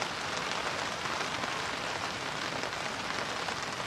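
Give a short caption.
Steady rain falling: an even hiss of rain with many small drop ticks mixed in, holding at the same level throughout.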